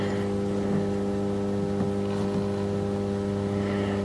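Solis grid-tie inverter giving a faint, low, steady hum while powered from a DC test supply. The hum is a sign that it is running even though it reports no output power.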